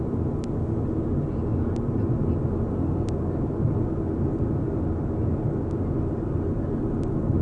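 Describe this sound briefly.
Steady road and engine noise of a moving car, heard from inside the cabin: an even low rumble with a constant hum that does not change.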